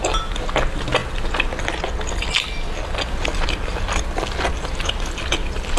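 Close-miked chewing of a mouthful of food: irregular wet clicks, smacks and crunches, several a second.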